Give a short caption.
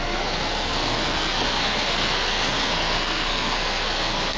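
Floodwater rushing past a river bank as a steady, even wash of noise.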